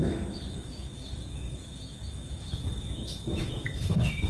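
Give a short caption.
Phone being carried and handled indoors.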